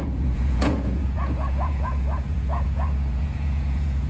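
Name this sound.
skid steer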